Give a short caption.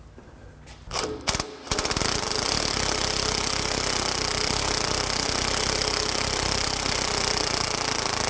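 Cordless impact wrench hammering in short bursts on the 24 mm control arm bolts of a GMT400 truck's front suspension, with scattered clicks and metal knocks in between.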